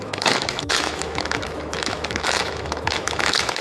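Clear plastic packaging bag crinkling as it is handled, a run of quick, irregular crackles.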